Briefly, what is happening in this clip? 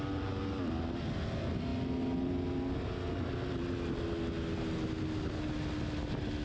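Aprilia Tuono V4 1100's V4 engine at track speed, pitch falling as the bike slows and downshifts into a corner.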